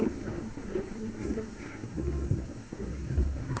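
Low, irregular thumps and rumble, strongest about halfway through.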